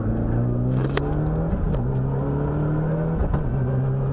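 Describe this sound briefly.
Mitsubishi Lancer Evolution's turbocharged four-cylinder engine heard from inside the cabin, revving hard under acceleration. Its pitch climbs and drops back again and again as it shifts through the gears, with several sharp cracks along the way.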